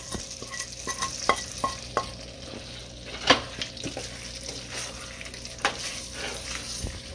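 Chicken and spices frying with a steady sizzle in a stainless-steel pan while a wooden spoon stirs them, with scattered taps and knocks against the pan; the loudest knock comes about three and a half seconds in.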